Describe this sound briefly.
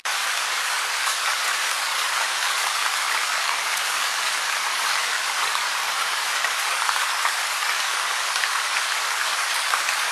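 Gentle, steady rain falling, an even patter of many small drops with no change in strength.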